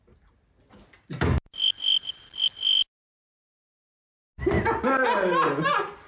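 A plastic bottle part-filled with liquid lands on a table with a single sharp knock. It is followed by a high pulsing beep that cuts off abruptly, then voices calling out.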